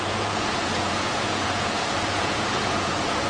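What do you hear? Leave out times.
Heavy rain pouring steadily.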